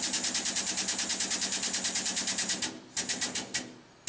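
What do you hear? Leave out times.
Handheld power tool driving a coilover load tester to compress a coilover shock through its travel. It runs with a rapid, even pulsing.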